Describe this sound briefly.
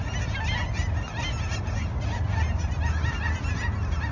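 A large flock of geese honking continuously, many calls overlapping.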